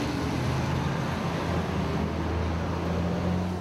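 City street traffic: a steady wash of cars, buses and motorcycles running, with a low engine hum.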